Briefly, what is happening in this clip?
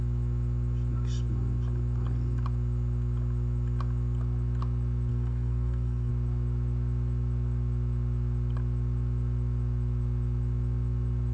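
Steady electrical mains hum with its overtones, interrupted by a few scattered faint clicks.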